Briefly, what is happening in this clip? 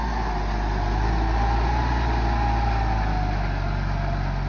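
Diesel farm tractor engine running under load while it pulls a disc plough over dry ground.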